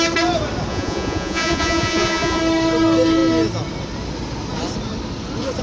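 A vehicle horn sounding in long, steady blasts: one ends about half a second in, and another is held for about two seconds from about one and a half seconds in, over background chatter.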